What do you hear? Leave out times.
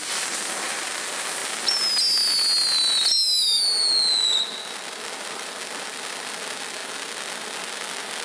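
200-gram Mic King hand-held firework fountains burning with a steady hiss.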